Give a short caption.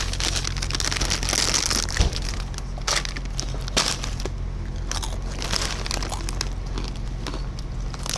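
Rustling and crinkling handling noise with many scattered clicks, from a camera being carried and moved about, over a steady low hum.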